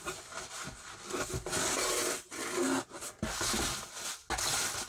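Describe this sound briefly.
Hands handling a cardboard shipping box and the paper inside it.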